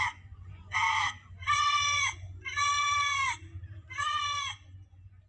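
A boy imitating a goat's bleat into a handheld microphone: five high, wavering bleats, each under a second long.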